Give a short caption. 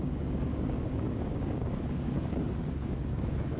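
Truck driving along a highway: steady engine drone and road noise with wind buffeting the microphone.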